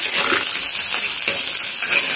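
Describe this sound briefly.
Chopped onion and garlic sizzling in hot oil in a clay pot on a high flame, with a steel ladle stirring and scraping against the pot in irregular strokes.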